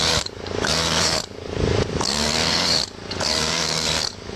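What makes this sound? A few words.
pneumatic chisel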